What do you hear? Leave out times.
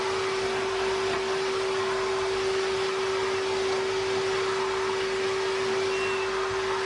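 Red wet-and-dry canister vacuum running steadily with a constant whine as its hose is worked over the couch and the floorboards.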